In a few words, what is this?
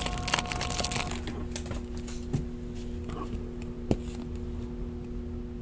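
card pack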